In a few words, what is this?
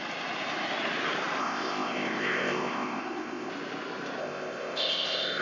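traffic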